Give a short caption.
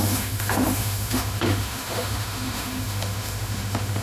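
Thick rasam paste frying in oil in a nonstick pan, sizzling quietly while a wooden spatula stirs and scrapes it.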